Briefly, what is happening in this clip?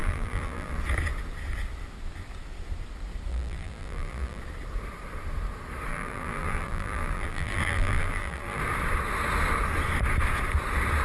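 Snowboard sliding through snow, a hiss that swells and fades as the board turns through groomed snow and fresh powder.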